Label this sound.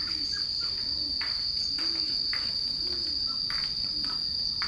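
insects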